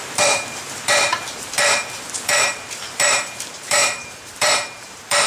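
Hammer striking red-hot flat steel bar on the anvil, eight steady blows at about three every two seconds, each with a short metallic ring. The bar is being necked down at a marked point while forging tong jaws.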